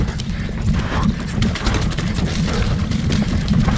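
Specialized Kenevo Expert e-mountain bike rattling over rocks on a downhill trail, with irregular clicks and knocks from the Fox 40 fork, frame and drivetrain. A heavy wind rumble on the microphone runs underneath.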